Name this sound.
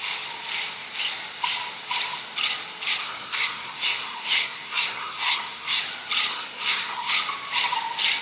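scraping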